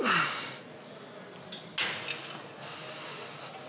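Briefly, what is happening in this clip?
Cable crossover machine in use.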